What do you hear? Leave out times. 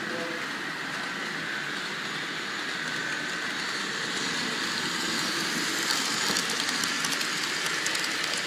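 Model passenger train running past on the layout's track.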